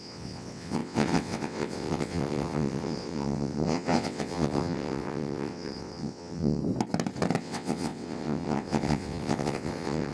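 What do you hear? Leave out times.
Aerial fireworks shells bursting one after another.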